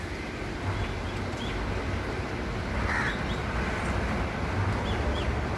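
Outdoor ambience: a steady low rumble with a few brief, faint bird chirps and one slightly longer bird call about three seconds in.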